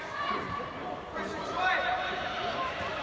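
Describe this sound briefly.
Indistinct voices of players and spectators calling out and talking across a large indoor football hall, with no single clear voice in front.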